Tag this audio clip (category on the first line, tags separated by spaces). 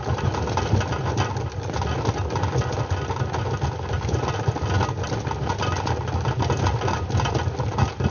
Sound effects > Objects / House appliances
bubble hiss hot ringing Soup steam